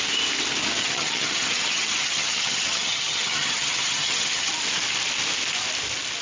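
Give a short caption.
Heavy rain pouring steadily onto a street and pavement in a downpour.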